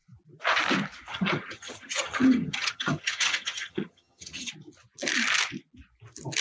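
Paper rustling and crinkling in irregular short bursts: thin Bible pages being leafed through.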